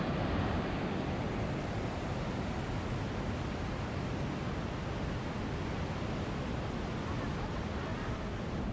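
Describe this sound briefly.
Whitewater rapids of the Jinsha River rushing over and around large boulders, a loud steady rush of water.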